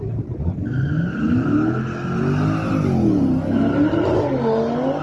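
Race cars accelerating hard down the drag strip. The engine note climbs, drops at a gear change about three seconds in and again near the end, and a steady high whine runs over it.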